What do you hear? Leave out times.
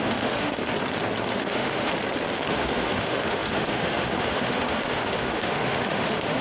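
Heavy rain falling steadily.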